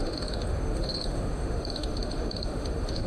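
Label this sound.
greenfinch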